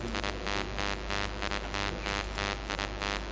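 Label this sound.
electrical buzz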